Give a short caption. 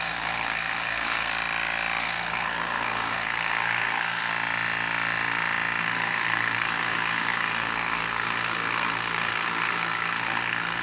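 Milwaukee M18 Fuel compact half-inch impact wrench hammering steadily under load as it drives a long lag screw into a wooden log. Its rhythm stays even and unchanging throughout, the anvil barely skipping its impacts.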